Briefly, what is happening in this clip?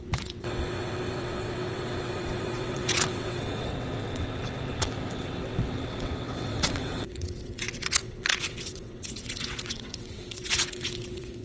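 Pastry dough being cut with a steel ring cutter and peeled off baking paper on a steel worktable: scattered clicks and knocks of metal on steel.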